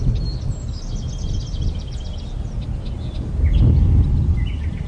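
Small songbirds singing in quick chirping, trilled phrases, over a low rumble that swells about three and a half seconds in.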